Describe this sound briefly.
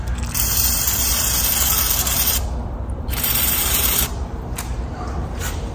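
Aerosol can of Gel Lube hissing through its straw onto the rusty rod of a stuck hydraulic control valve, to free it up. There are two bursts.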